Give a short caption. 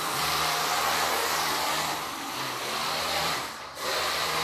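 WLtoys 284131 1/28-scale RC drift car driving and sliding on a laminate wood floor: its small electric motor whirring and its hard drift tyres hissing over the boards. The sound is steady, with brief dips several times as the throttle is let off.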